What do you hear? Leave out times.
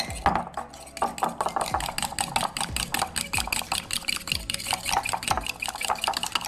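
A metal utensil whisking egg yolks fast in a glass bowl, a rapid rhythmic clicking against the glass as hot melted butter is beaten in to emulsify a hollandaise.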